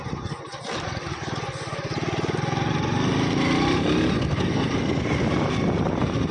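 Engine of a motorcycle loader rickshaw (a motorcycle pulling a cargo trolley) picking up about half a second in. It revs up with rising pitch as it pulls away and gathers speed, then runs steadily.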